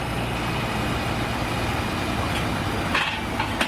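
International Harvester pro farm pulling tractor's diesel engine idling steadily at the end of its pull, with two sharp knocks near the end.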